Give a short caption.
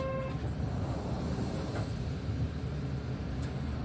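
City bus driving, heard from inside near the front: a steady low engine and road rumble.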